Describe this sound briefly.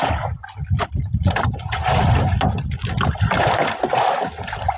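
Water sloshing and lapping around a small boat, in uneven surges, with scattered sharp knocks and clicks from handling gear on board.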